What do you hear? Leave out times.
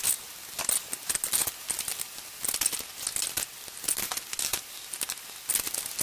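Small metal jewellery chain links clinking and rattling as they are handled, in quick, irregular clicks.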